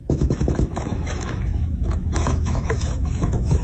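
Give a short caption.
Irregular scratching and rustling on cardboard with quick clicks and taps, a small pet pawing and moving inside a cardboard box.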